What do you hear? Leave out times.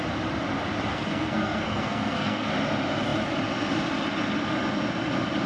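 Boeing 777-300ER's twin GE90-115B turbofans running at low thrust while the airliner taxis.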